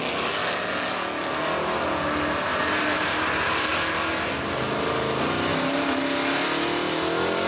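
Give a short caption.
1960s Mopar V8 drag cars. Engines are revved at the starting line.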